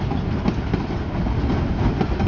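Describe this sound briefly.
Passenger carriages of a steam-hauled train rolling past, a low rumble with wheels clicking over the rail joints.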